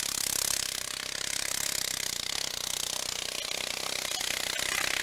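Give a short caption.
Modified pulling garden tractor's engine running hard under load as it drags a weight-transfer sled.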